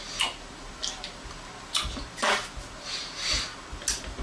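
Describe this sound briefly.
Irregular sharp taps and claps of hands meeting and brushing while signing in sign language.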